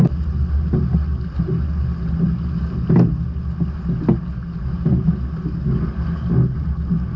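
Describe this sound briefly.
Water rushing and slapping against the hull of a sailing trimaran under way, with many short sharp slaps over a steady low rush.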